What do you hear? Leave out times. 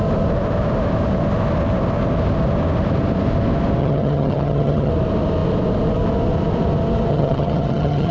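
FPV freestyle quadcopter's four iFlight Cyber Xing 2207.5 1777kv brushless motors and props whining at a steady cruise pitch, with small pitch wobbles as the throttle shifts, heard over rushing air on the onboard camera's microphone.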